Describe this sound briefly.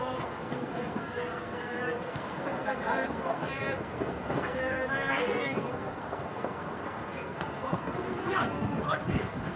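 Futsal game sounds: players shouting and calling to each other, with scattered sharp knocks of the ball being kicked, over steady outdoor background noise.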